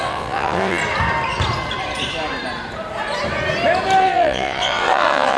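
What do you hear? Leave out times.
Live basketball game echoing in a large gymnasium: a ball bouncing on the hardwood floor under the shouts and chatter of players and spectators.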